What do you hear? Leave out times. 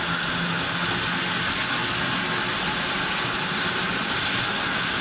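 Snowmobile engine heard from the rider's seat, pulling away from a standstill.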